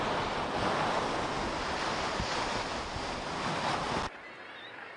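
Steady rushing noise of wind and sea surf at a sea cliff. It cuts off abruptly about four seconds in, leaving a quieter background with one faint, short high call.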